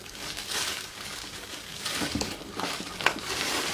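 Papers being handled and rummaged through, crinkling and rustling in irregular spurts in a small room.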